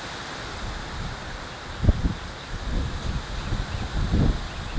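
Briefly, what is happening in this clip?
Steady outdoor background hiss with a few short, low thumps of wind buffeting the microphone.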